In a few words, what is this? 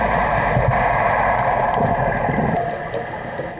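scuba bubbles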